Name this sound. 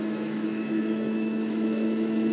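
juicer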